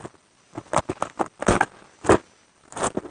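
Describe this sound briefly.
Black plastic packing straps being pulled off a cardboard laptop box as the box is shifted and tipped: a string of short crackles and scrapes.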